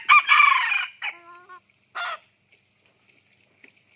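Red junglefowl rooster crowing once: a loud, clipped crow of about a second that trails into a short held note and ends abruptly, followed by a brief second call about two seconds in.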